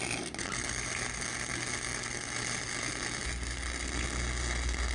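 Flux-core wire-feed welder arc crackling and sputtering steadily as a bead is laid on eighth-inch steel at the maximum setting. A low hum grows stronger about three and a half seconds in.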